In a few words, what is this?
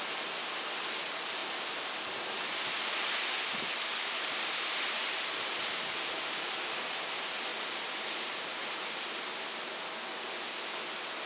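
rain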